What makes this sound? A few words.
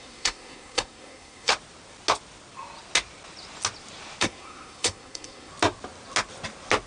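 clicks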